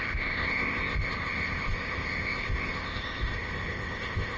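Multi-axle heavy-haul trailer rolling slowly, heard from its rear steering end: a steady low rumble with a few soft knocks, and a faint wavering whine that fades out about three seconds in.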